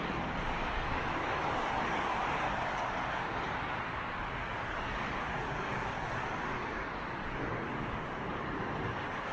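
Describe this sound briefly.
Steady roar of an Airbus A330-300's Rolls-Royce Trent 700 jet engines as the airliner approaches and lands, swelling and easing slowly.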